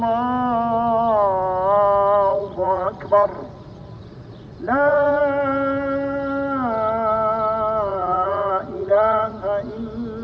Désert du Barhain - Route 5518
Mosquée BRAMCO
Appel à la prière de 18h23
المحافظة الجنوبية, البحرين, 24 May 2021